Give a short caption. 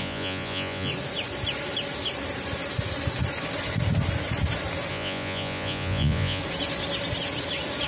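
Steady high-pitched chirring of insects in a maize field.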